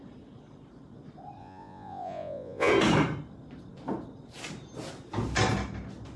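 Dishes and cupboards being handled: a loud clack about two and a half seconds in, then several lighter knocks and clinks, another loud one near the end. Before them comes a short whining note that rises and then falls.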